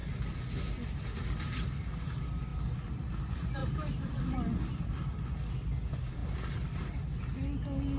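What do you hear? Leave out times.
A steady low rumble throughout, with a faint, soft voice murmuring now and then.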